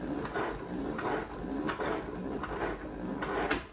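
O-Cedar spin mop bucket's foot pedal pumped repeatedly, each press spinning the wringer basket with the mop head in it: a rhythmic series of about six noisy strokes, roughly one every 0.7 seconds, stopping just before the end. The spinning wrings the water out of the mop head.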